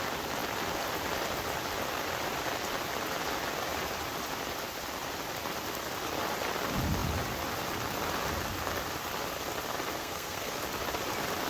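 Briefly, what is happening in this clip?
Heavy rain falling steadily on an umbrella. Low thunder rumbles come and go over it.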